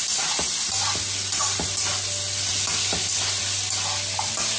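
Boiled pork belly and carrot slices sizzling in oil in a wok, while a metal slotted spatula stirs them, scraping and clicking against the pan in quick, irregular strokes.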